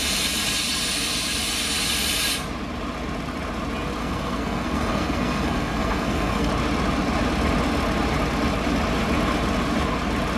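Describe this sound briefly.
DB Class V 65 diesel locomotive's engine idling steadily.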